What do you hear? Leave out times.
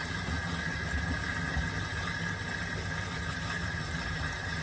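Miele W4449 front-loading washing machine tumbling a wash load: water and wet laundry sloshing in the drum, with a steady whine underneath throughout.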